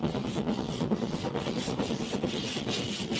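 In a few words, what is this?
steam locomotive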